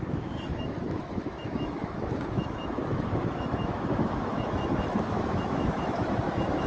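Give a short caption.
Wind rumble on the microphone and road noise while riding an electric unicycle beside a road.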